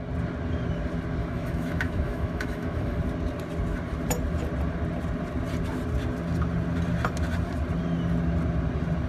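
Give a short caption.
Scattered light metallic clicks and clinks of hand tools and the thermostat cover being handled under the engine, over a steady low hum.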